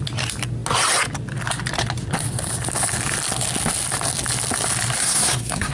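Gloved hands working open a sealed hockey card box: a short tearing rip about half a second in, then steady rubbing and scraping of plastic wrap and cardboard.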